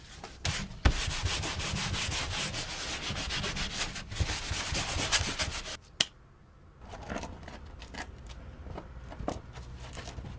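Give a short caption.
Sanding on the antique teapot.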